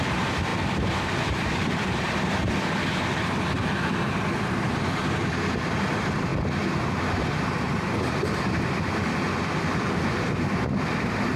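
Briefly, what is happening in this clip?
Train running steadily at speed, heard from on board: a constant rumble of the carriage and wheels on the rails, with wind on the microphone.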